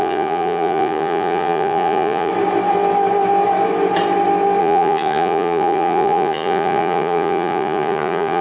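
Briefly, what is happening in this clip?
Electric stand mixer motor running steadily at low speed, a constant hum. A few light clicks and taps of a glass bowl and spatula against the steel mixing bowl come at intervals as flour is added.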